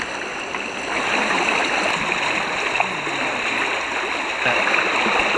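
Stream water rushing over a shallow, rocky riffle: a steady wash of running water that gets louder about a second in.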